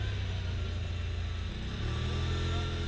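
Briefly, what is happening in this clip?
Side-by-side UTV engine heard from inside the open cab under hard driving, its pitch rising and falling again and again as it accelerates and eases off, with steady wind and road noise.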